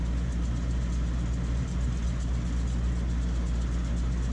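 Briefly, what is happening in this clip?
Farm tractor's diesel engine running steadily under load, heard from inside the cab, as it pulls and drives a SIPMA PS 1312 hay baler.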